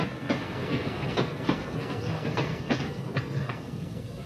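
Streetcar running past, a low rumble of the car with its wheels clicking over rail joints about two to three times a second, easing off near the end.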